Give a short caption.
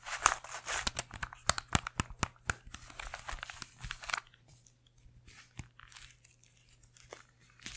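Plastic Rubik's cube being twisted close to a microphone.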